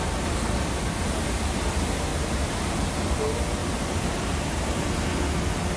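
Steady, loud roar of a glass factory hot shop: the furnaces and their burners and blowers running.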